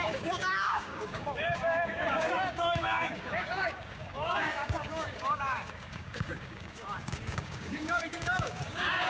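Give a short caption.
Voices of footballers and onlookers calling out across an outdoor pitch during play, heard at a distance and overlapping, with a few short thuds.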